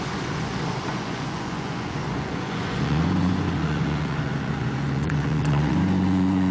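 A 4x4 SUV's engine driving over loose sand, its note rising and falling several times as it is revved. It comes in about two and a half seconds in, over a steady hiss.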